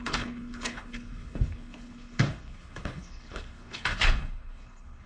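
An interior door is opened by its doorknob and shut again: a series of sharp latch clicks and knocks, a few of them heavier thuds. A low steady hum runs under the first half and cuts off about two seconds in.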